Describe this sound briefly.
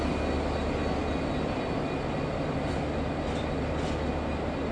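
Irish Rail 201 Class diesel locomotive, with its EMD two-stroke V12 engine, hauling the Enterprise coaches past.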